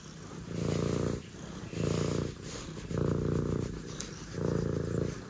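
Domestic cat purring while its head is stroked, a contented purr that swells and fades with each breath, about once a second.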